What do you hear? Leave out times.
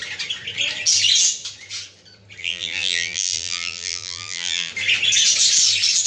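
Several caged budgerigars chattering and chirping all together in a dense, continuous stream of short high calls.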